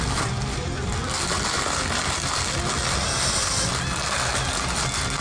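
Rustling and crinkling handling noise from a person settling back into the chair in front of the microphone, starting about one and a half seconds in.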